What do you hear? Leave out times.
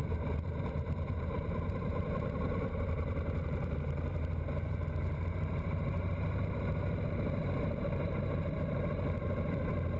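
Motorcycle engine running steadily at cruising speed, with wind and road noise. Its pitch rises and falls a little as the throttle changes.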